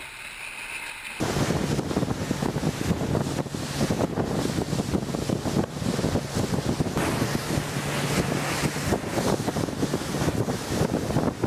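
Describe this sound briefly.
Small powerboat under way: its motor runs steadily beneath heavy wind buffeting on the microphone and the wash of water.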